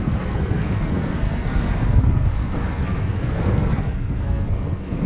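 Wind noise from the airflow of paraglider flight buffeting the microphone: a steady low rumble that swells and fades.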